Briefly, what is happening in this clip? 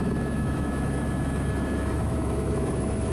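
Helicopter engine and rotor running, heard from inside the cabin.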